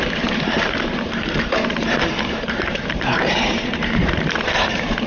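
Specialized Rockhopper aluminium mountain bike riding fast over a dry dirt singletrack: a steady rolling rush from the tyres, with many scattered clicks, knocks and rattles from the bike jolting over roots and stones, and a low rumble of wind on the microphone.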